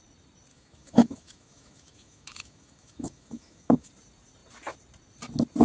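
Light, irregular knocks and clicks of small parts being handled and set down on a work mat: a cylindrical lithium-ion cell and the tape-wrapped grinder body. About nine in all, the loudest a little over half a second in and near the end.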